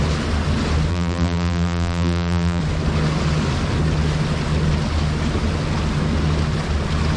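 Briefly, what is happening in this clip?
Bass boat running at speed: the outboard engine's steady drone under a constant rush of wind and water past the hull.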